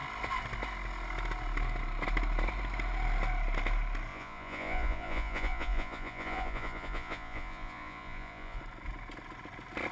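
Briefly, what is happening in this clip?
Small off-road motorcycle engine running at low speed, its pitch rising and falling as the throttle is opened and closed. There are frequent short knocks from the bike over gravel, and a low rumble from wind on the microphone.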